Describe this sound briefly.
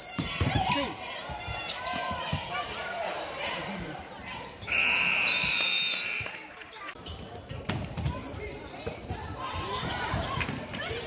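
A basketball dribbling and bouncing on a hardwood gym floor, with spectators' voices echoing in the gym.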